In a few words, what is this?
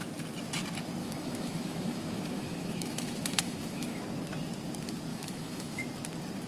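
fire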